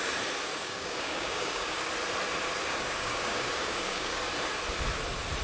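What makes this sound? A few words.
hair dryer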